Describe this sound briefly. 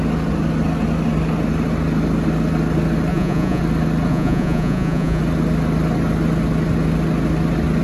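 Mighty Mite portable circular sawmill running steadily, its engine driving the circular blade through a log as the saw head travels along its track.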